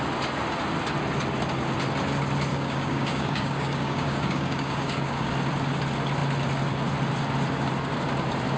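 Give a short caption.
Zoomlion crawler combine harvester running steadily while cutting rice: a constant engine hum with the clatter and whir of the header and threshing machinery.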